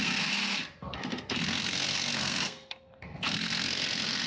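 A power tool run in three bursts of about a second each, with short pauses between, giving a loud rattling, hammering noise.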